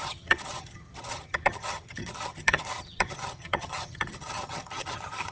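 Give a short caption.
A wooden pestle pounding cumin seeds and black peppercorns in a wooden mortar, a run of steady strikes.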